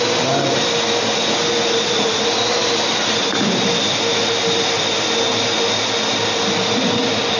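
Parrot AR.Drone quadcopter's four electric motors and propellers whirring steadily with a high whine as it hovers. A single sharp click about three and a half seconds in.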